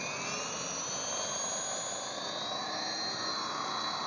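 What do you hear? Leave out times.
Electric motor and rotor of a Spark 435M RC model helicopter spooling up for take-off.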